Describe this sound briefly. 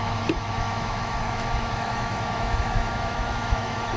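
Master 1500-watt heat gun running steadily, its fan blowing with a motor hum, heating a vinyl decal on the car's paint.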